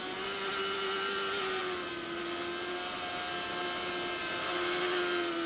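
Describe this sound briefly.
Inline-four superbike engine held at high revs under full throttle, heard on board at racing speed.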